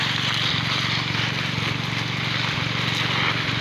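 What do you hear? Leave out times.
A hose's water jet spraying up through nutmeg tree foliage and falling back like heavy rain, an even hiss of water on leaves with scattered patters, over a steady low engine hum.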